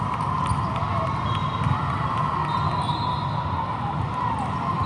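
Indoor volleyball rally: the ball thuds off players' arms and hands, and athletic shoes squeak on the court tiles, over a constant din of voices and other matches echoing through a large hall.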